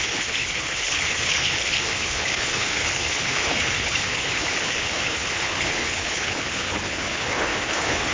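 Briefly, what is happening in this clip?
Asparagus, red pepper and carrot frying in oil in a small cast-iron skillet over a twig stove.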